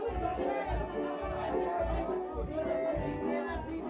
San Pedro La Laguna, Guatemala - Maximon